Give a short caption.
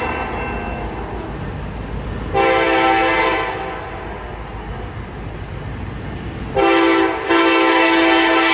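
Locomotive air horn on an approaching freight train, sounding a chord in a series of blasts.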